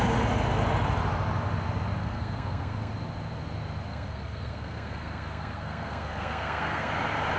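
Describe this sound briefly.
Road traffic going past.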